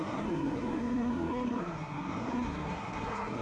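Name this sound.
dirt bike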